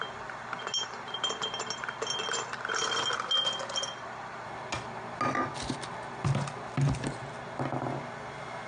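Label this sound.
glass jar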